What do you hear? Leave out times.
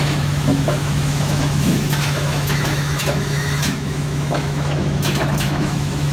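Sawmill machinery running loudly: a steady low hum from the mill's motors and drives, under constant irregular clacks and knocks of squared timbers and boards banging along chain conveyors and rollers.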